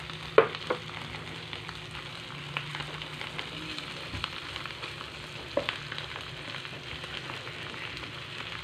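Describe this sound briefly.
Dried salted fish (tuyo) frying in oil in a pan: a steady sizzle with crackling, and a few sharper clicks.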